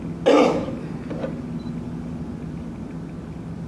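A single short cough about half a second in, then quiet room tone with a faint steady low hum.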